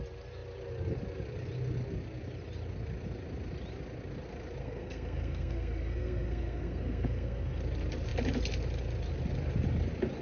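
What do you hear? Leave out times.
Tractor diesel engine pulling a mounted plough through the soil, coming closer and growing steadily louder.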